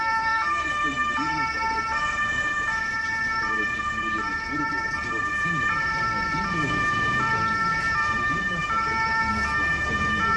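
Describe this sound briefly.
Ambulance siren wailing in a stepped pattern.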